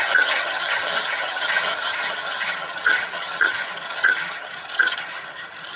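Roulette ball rolling fast around the track of a spinning roulette wheel, a steady whirring that slowly fades as the ball loses speed. Sharp clicks come at lengthening intervals in the second half.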